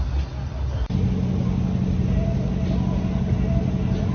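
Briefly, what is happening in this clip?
Street traffic.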